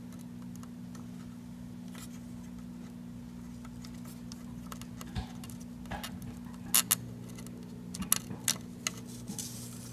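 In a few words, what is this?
stepper motor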